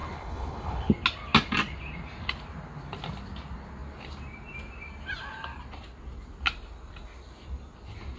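A few sharp clicks and knocks, the loudest cluster about one and a half seconds in, as a fork and plates are handled while fried dumplings are served out. Birds call briefly in the background about midway.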